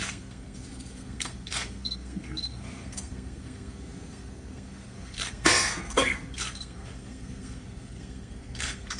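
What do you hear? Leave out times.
Camera shutters clicking at irregular intervals.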